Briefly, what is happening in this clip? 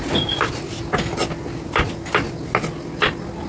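Kitchen knife dicing peeled potatoes on a wooden cutting board.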